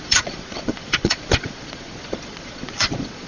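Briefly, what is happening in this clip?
Pliers working a length of steel tie wire: scattered small clicks and ticks.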